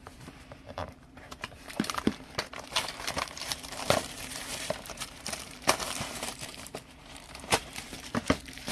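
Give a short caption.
Plastic shrink wrap crinkling and tearing as it is stripped off a sealed box of trading cards, with sharp clicks and taps as the cardboard box is handled.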